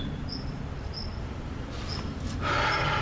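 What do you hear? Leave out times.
A woman's tearful breathing.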